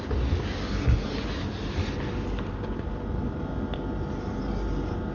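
Whiteboard eraser rubbing across the board, wiping off a marker drawing. The hissy scrubbing lasts about two and a half seconds, then it goes quieter.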